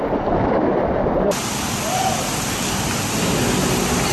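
Whitewater rushing with wind buffeting the microphone as a raft runs a high-water rapid. About a second in it cuts to a steadier, even rushing noise.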